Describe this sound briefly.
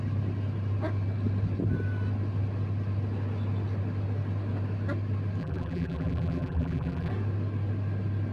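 Ducks and chickens pecking and dabbling at chopped greens and vegetables on a plastic tarp, heard as scattered short clicks and pecks over a steady low hum.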